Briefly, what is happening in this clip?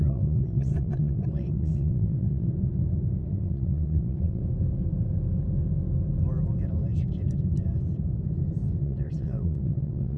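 Steady low rumble of a car's engine and tyres heard from inside the cabin while driving.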